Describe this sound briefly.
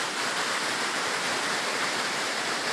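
Waterfall cascading over rock ledges.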